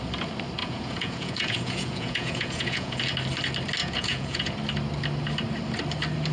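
Ratchet with a 3/8-inch socket clicking in short irregular runs while loosening the carburetor mounting bolts on a Briggs & Stratton Quantum mower engine.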